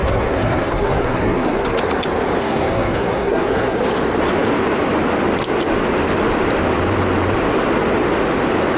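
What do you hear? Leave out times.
Open wood fire burning under fish grilling on sticks: a steady hiss with scattered sharp crackling pops.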